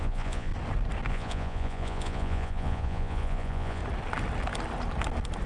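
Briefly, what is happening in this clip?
Mountain bike riding along a gravel trail: tyres rolling over stones and the bike rattling, with frequent sharp clicks, under steady wind noise on the microphone.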